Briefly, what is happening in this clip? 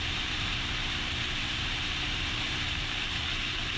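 Custom-built 40-year-old Triumph motorcycle engine running steadily at cruising speed, under loud wind rush on the microphone.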